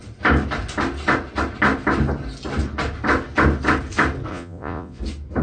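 Knife chopping on a cutting board: a steady run of short knocks, about two to three a second.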